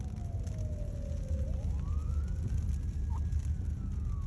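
Emergency vehicle siren wailing: one tone sliding slowly down, rising again about halfway through, then falling once more. Under it runs a steady low rumble of road traffic.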